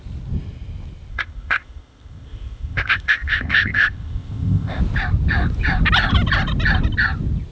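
Wild turkey tom gobbling: two runs of fast rattling notes, the first about three seconds in and a longer one from about five to seven seconds in.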